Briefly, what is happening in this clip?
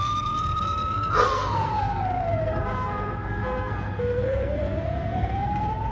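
Emergency-vehicle siren wailing.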